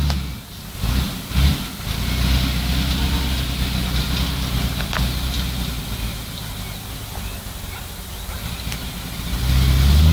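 Distant tractor engine working under load as it pulls a two-furrow plough: a low, steady rumble.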